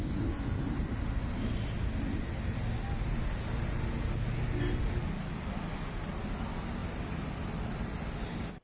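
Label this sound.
wind noise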